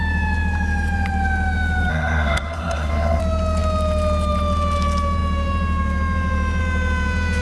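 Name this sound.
siren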